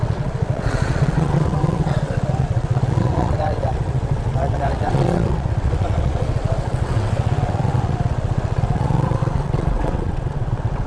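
Loud, steady low exhaust rumble of a Yamaha motorcycle fitted with an open pipe, its engine running at low revs.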